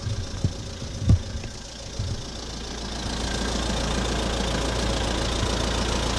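Car engine idling close by with a steady low rumble, a few dull knocks in the first couple of seconds. A broad rushing noise swells from about three seconds in and eases off near the end.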